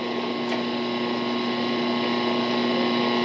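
Steady electrical hum made of several pitched tones over an even hiss, the background noise of an old room recording, which cuts off abruptly just before the end.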